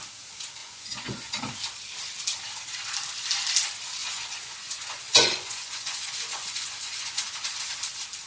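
Thin blini batter frying in oil in a frying pan, a faint sizzle with small crackles. A single sharp knock about five seconds in.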